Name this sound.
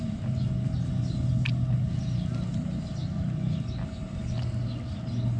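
motor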